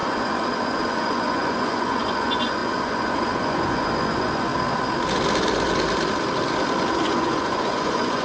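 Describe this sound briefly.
Bench drill press switched on.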